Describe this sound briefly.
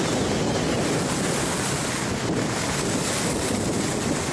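Wind rushing over a skier's action-camera microphone during a downhill run, mixed with the hiss and scrape of skis on packed snow.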